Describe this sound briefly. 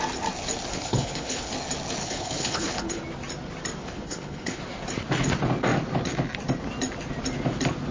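Triple fusee bracket clock movement running its chime train: the pinned chime barrel turns, and the gearing whirs and clicks rapidly while hammers lift and strike the bells.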